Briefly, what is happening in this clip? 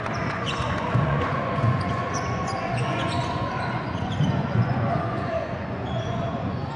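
Indoor basketball game: a ball dribbling on a hardwood court, sneakers squeaking, and players and spectators calling out, all echoing in a large gym hall.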